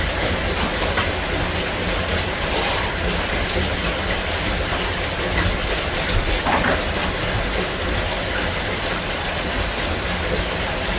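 Heavy rain falling steadily, with one brief louder sound about six seconds in.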